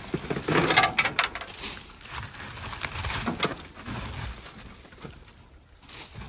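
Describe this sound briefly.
Dry rat's-nest material in a car trunk rustling and crackling as it is pulled out and cleared away.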